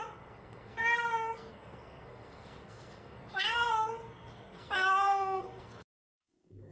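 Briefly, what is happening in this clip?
Domestic cat meowing over and over.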